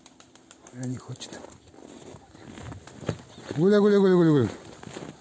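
A man calling his pigeons with a rapid, warbling 'гуля-гуля-гуля' once, about three and a half seconds in, after a short low grunt near the start and a sharp click just before the call.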